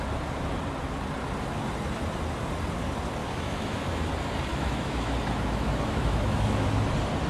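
Truck engine running with steady road-traffic noise, growing slightly louder near the end.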